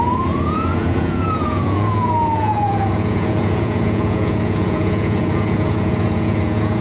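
A fire engine siren wails once, rising then falling, and stops about two and a half seconds in. Under it a large engine runs with a steady rumble.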